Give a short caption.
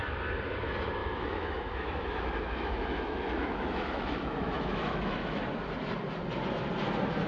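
Boeing 737-800 jet airliner taking off at full thrust.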